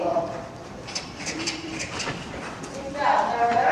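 A horse's hoofbeats, a quick run of them in the middle, with a person's voice at the start and again near the end.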